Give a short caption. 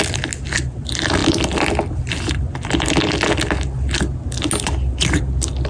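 Slime being pressed, squished and stretched by hand: a constant run of small sticky clicks, crackles and pops, some with a crunch from polymer clay slices pressed into the slime.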